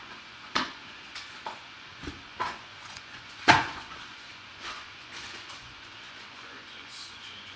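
Hands opening a cardboard trading-card box and pulling out a foil-wrapped pack: scattered rustles and light clicks, with two sharper clicks, one about half a second in and one about three and a half seconds in.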